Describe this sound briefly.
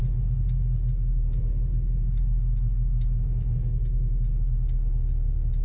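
Semi truck's diesel engine running at low speed, heard from inside the cab as a steady low rumble.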